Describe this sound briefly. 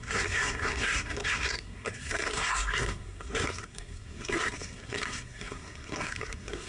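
Steel spoon stirring and scraping through wet fruit pulp in a steel bowl.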